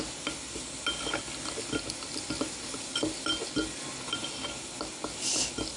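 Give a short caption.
Metal spoon stirring a thick cornstarch paste in a glass bowl, clinking and scraping against the glass over and over at an uneven pace, each clink ringing briefly.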